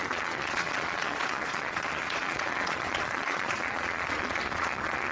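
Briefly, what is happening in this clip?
Audience applauding.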